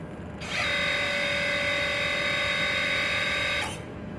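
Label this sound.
hydraulic pump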